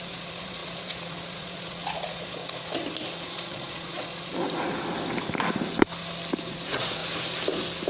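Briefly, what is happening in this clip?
A spatula stirring chopped chicken intestines in a stainless steel pot.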